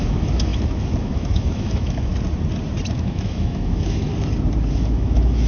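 Steady low engine and road rumble inside a moving Mercedes-Benz car's cabin, with a few faint clicks and rattles.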